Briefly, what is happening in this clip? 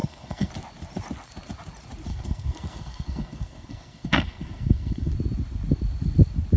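A horse's hooves thudding on grass turf at a canter.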